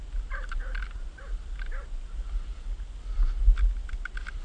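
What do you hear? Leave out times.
Birds calling in short bursts at intervals over a steady low wind rumble on the microphone. A single sharp crack.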